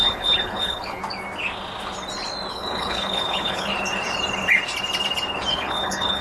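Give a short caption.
Several cage birds calling.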